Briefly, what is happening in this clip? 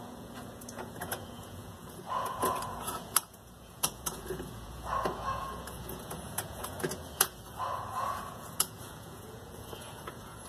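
Parts of a Brastemp washing machine's brake mechanism being fitted by hand: scattered clicks and knocks of plastic and metal parts on the steel mounting plate.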